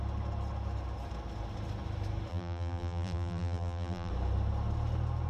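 Cessna 172's piston engine and propeller running at low taxi power, heard from inside the cabin as a steady low hum. It grows a little louder about four and a half seconds in.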